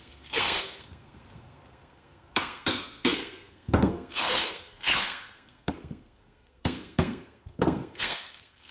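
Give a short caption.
Protective plastic film being peeled off the front face of a roof-edge trim.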